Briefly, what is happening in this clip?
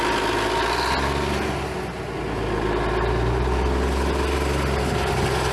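Cummins N855 six-cylinder diesel engine of a 1976 Versatile 800 4WD tractor running at idle with a steady low drone.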